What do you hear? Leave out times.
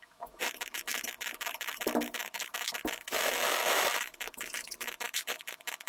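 Pencil scratching on drawing paper in quick, irregular shading strokes.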